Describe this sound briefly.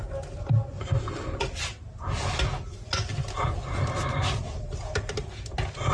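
White PVC pipe fittings being handled and pushed together by hand: scattered plastic clicks, scrapes and light knocks.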